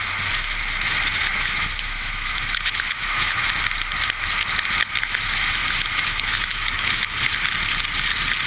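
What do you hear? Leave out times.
Car driven at speed on a wet race track, heard from a camera mounted low on its side beside a wheel: a steady hiss of tyres on wet asphalt and wind, over a low engine drone.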